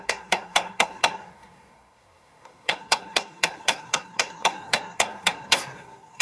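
Hammer blows on a rusted, seized water pump on an International Harvester bus engine, knocking it loose from the block. Three quick runs of strikes, about four a second, each blow with a short metallic ring; the middle run is the longest.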